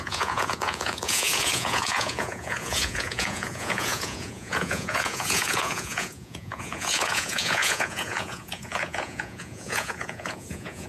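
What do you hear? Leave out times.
Paper and thin plastic wrapping of a Mini Brands toy capsule being handled, crinkling and tearing in irregular bursts as it is unwrapped.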